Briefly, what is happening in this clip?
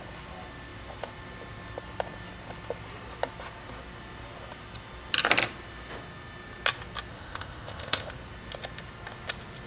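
Scattered light clicks and taps of small metal cleat bolts, washers and a T-handle hex key being handled and set down on a bench.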